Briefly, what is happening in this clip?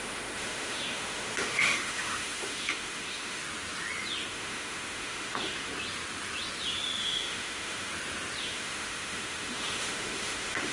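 Banana bondas deep-frying in hot oil in a kadai: a steady sizzle.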